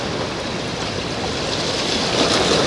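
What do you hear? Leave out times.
Steady rush of wind and sea surf at the water's edge, with no other sound standing out.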